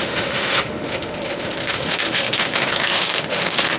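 Small clear plastic bags crinkling and crackling as they are handled, busier and louder in the second half.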